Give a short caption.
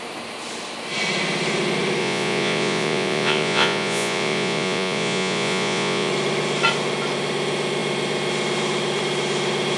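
Metal clinks and knocks of a spanner on the chain-tightener bolt's lock nuts as they are loosened.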